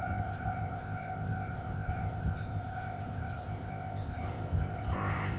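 Railway level-crossing warning alarm ringing steadily on one high tone over a low rumble; about four and a half seconds in, bursts of noise from the approaching train come in.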